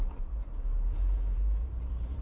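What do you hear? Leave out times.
A car driving, heard from inside the cabin: a steady low rumble of engine and road noise.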